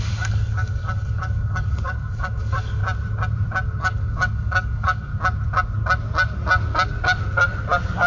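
Canada geese honking: a steady run of short honks, about three a second, growing louder near the end as the flock comes in close.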